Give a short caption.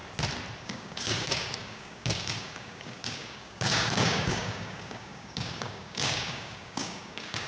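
Volleyballs being struck and bouncing on a hardwood gym floor: many sharp, irregular smacks and thuds, each ringing on in the echo of a large gymnasium.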